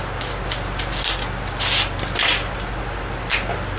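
Plastic wrapper of disposable cutlery being torn open and handled: four short crinkling rustles and sharp clicks, one about every second.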